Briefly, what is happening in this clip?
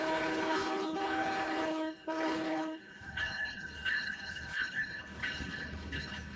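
Union Pacific genset switcher locomotive sounding its horn for a grade crossing: a short blast, a long one, another short one.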